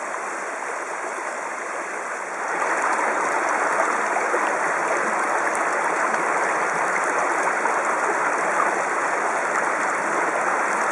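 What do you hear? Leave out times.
Shallow creek running over stones and gravel.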